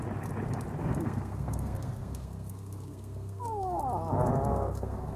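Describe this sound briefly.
Heavy rain with rolling thunder.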